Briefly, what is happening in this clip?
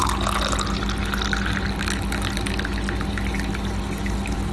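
Hot tea poured from an enamel pot into a glass mug.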